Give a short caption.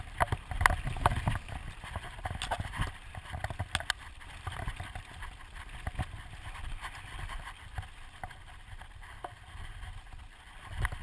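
Specialized Enduro Expert mountain bike descending a dirt trail at speed: wind buffeting the microphone with a constant low rumble, tyres running over the dirt, and the bike clattering and knocking over bumps.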